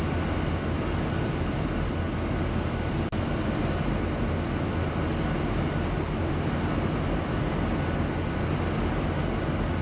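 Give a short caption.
Steady cabin noise of a Boeing 737-800 in flight, heard inside the cabin: the low drone of its CFM56-7B turbofan engines mixed with the rush of air past the fuselage, unchanging throughout, with a faint thin whine above it.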